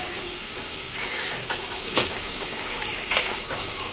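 Hot oil sizzling steadily in a small pan on a gas stove as bara (lentil-batter fritters) fry, with a few light clicks of a utensil.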